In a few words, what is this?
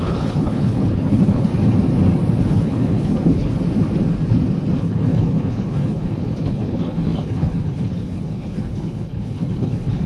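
car interior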